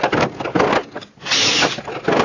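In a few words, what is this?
angle grinder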